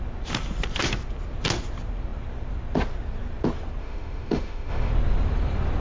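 Footsteps on a hard floor: a series of sharp heel clicks at uneven steps, roughly one every half second to second.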